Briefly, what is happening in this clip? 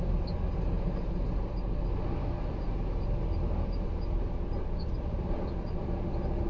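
Truck cab engine and road noise while driving: a steady low rumble with no change in pace, heard from inside the cab.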